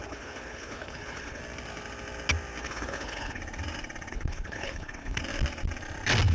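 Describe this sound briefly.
Dirt bike engine revving up and down while riding through dense brush.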